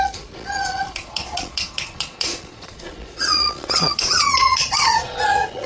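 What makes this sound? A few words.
puppy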